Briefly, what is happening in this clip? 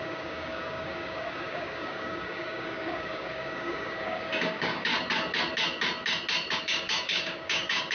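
Hand tools on a galvanized steel tube frame: a single sharp metal knock.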